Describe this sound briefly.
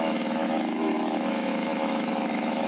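Two-stroke petrol chainsaw cutting through a tree branch.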